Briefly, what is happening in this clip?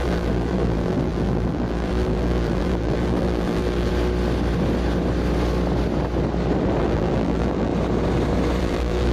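Speedboat engine running steadily at speed, a constant low drone, with wind buffeting the microphone.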